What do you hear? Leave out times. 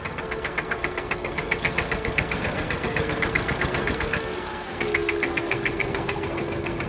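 Vintage tractor engines running as tractors drive past one after another, with a rapid knocking firing beat that grows louder as they come closer.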